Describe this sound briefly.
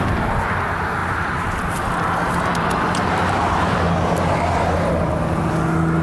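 A vehicle engine running steadily: an even low hum under a rushing noise.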